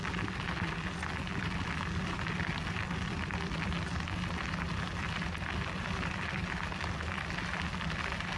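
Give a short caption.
Bicycle tyres rolling over a gravel forest path.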